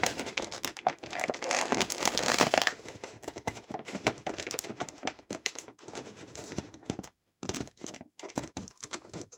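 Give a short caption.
Plastic packaging crinkling and rustling as it is handled.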